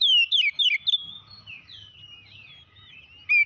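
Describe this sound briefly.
Oriental magpie-robin (kacer) singing.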